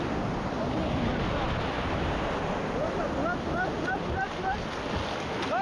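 Sea surf in shallow water, a steady rush of small waves washing and breaking. About two and a half seconds in, a run of about six short, high calls comes through it.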